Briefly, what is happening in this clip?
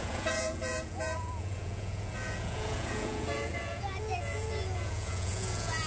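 Golf cart horns beeping in short, repeated toots, often in pairs, amid people's voices calling out, over a steady low rumble of moving carts.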